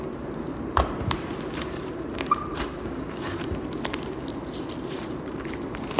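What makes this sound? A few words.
slime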